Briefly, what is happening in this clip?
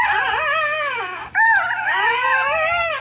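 Newborn puppies crying with high whines that rise and fall, several voices overlapping in long runs.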